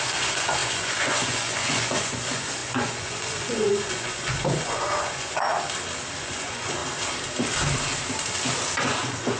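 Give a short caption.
Wooden spatula stirring pasta sauce in a hot frying pan: the sauce sizzles steadily under irregular scrapes and knocks of the spatula against the pan.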